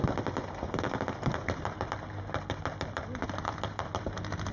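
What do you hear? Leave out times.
Blank small-arms fire from a battle re-enactment: machine-gun bursts and single rifle shots cracking in quick succession throughout.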